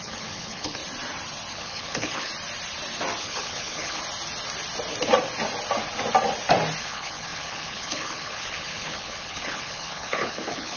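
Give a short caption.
Sambal sizzling steadily in a wok while a spatula scrapes and knocks against the pan, stirring fried eggplant and tempe through the sauce.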